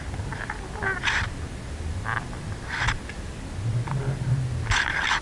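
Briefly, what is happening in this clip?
Underwater sound through a submerged camera housing: short raspy crackles at irregular intervals.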